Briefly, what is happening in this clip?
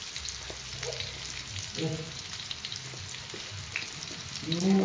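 Metal spatula stirring and scraping in a steel wok while petai (stink beans), chillies and shallots sizzle in oil.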